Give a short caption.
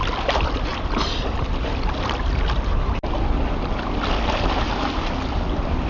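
Wind buffeting the microphone in a steady low rumble, over water slapping and splashing as a swimmer strokes away from the boat.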